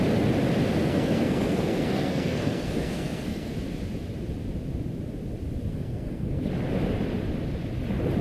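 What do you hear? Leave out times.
Ocean surf: waves breaking and washing in.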